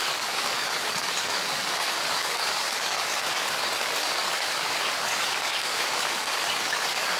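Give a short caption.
Steady rainfall, a dense even patter, from a rain ambience track. A few faint, short high chirps come through now and then.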